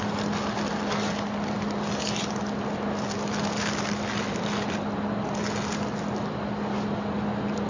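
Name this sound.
paper rustling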